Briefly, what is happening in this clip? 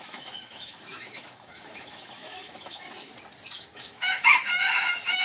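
A flock of racing pigeons jostling and feeding on a wire-mesh cage floor: wings flapping, with scattered sharp clicks and taps.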